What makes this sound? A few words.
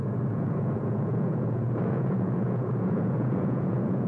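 rumble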